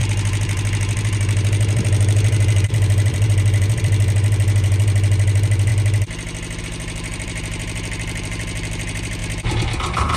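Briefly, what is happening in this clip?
Narrowboat's marine diesel engine running steadily at idle, its level stepping up and down abruptly a few times.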